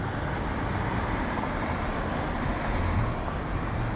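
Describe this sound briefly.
Car driving in traffic.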